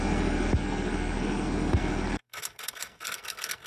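A hand tamper thumps the dirt floor of a post hole twice, about a second apart, over a steady engine drone. After a cut, typewriter keys click rapidly as a title types out.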